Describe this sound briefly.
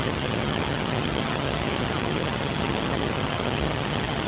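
Waterfall cascading over several rock ledges into a pool: a steady, even rush of falling water.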